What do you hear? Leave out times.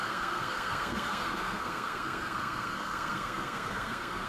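Motorcycle riding through city traffic: steady engine and road noise.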